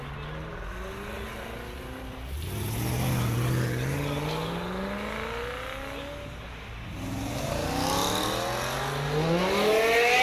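Car engines accelerating hard as cars pull away one after another, the engine pitch climbing in long rises and dropping back between them. The loudest run-up comes near the end, as another car accelerates close by.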